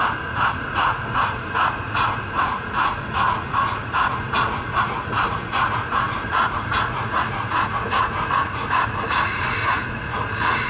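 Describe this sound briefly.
Roco model of the BR 10 002 steam locomotive chuffing at quarter speed.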